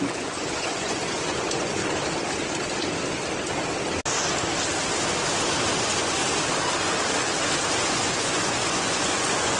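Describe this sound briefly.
Super Typhoon Odette's wind and driving rain: a loud, steady rush of noise.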